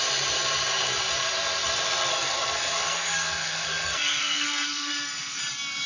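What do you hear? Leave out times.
Electric angle grinder running and grinding the steel of a rusty knife blade with an abrasive disc: a loud, continuous rasping hiss over the motor's whine.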